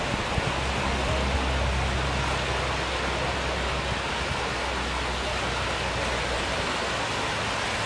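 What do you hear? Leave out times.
Small waves washing in over sand in shallow water at the shoreline, giving a steady hiss of surf.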